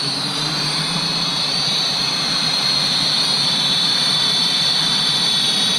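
Helicute H818HW toy quadcopter hovering in altitude hold, its four motors and propellers giving a steady high whine that wavers slightly in pitch.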